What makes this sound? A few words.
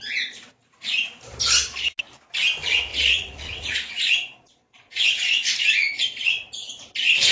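budgie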